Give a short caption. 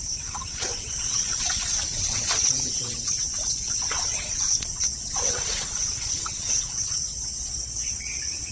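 Steady, high-pitched chirring of insects, with scattered knocks and splashes as a bamboo slat fish trap is lifted out of shallow water and handled.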